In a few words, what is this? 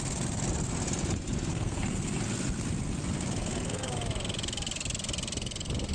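go-kart engine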